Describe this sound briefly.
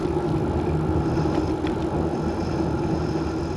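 Steady running noise of the vehicle carrying the camera as it travels along a paved road.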